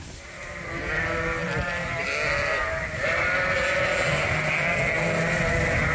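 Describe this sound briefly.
A flock of Dorset sheep and lambs bleating.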